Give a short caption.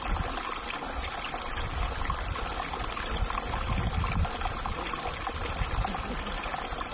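Shallow stream of water trickling over a flat rock ledge and pouring into a still pool, steady and faint.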